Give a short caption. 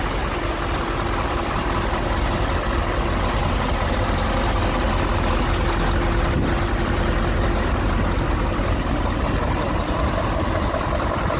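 Heavy truck diesel engine idling steadily.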